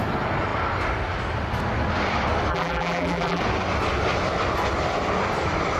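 Jet noise from a Boeing 737 airliner passing low on its landing approach: a loud, steady rush of engine noise that starts abruptly and holds.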